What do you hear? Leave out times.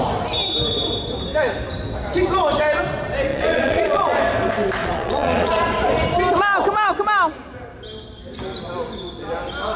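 Basketball game sounds echoing in a gym: the ball bouncing on the hardwood, sneakers squeaking, and players and spectators calling out.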